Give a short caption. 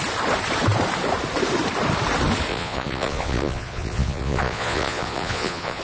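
Horses wading through a shallow creek, their hooves splashing and churning the water in an irregular run of splashes.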